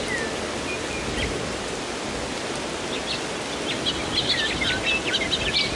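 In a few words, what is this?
bird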